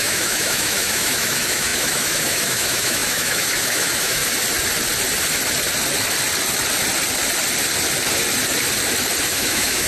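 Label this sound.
running water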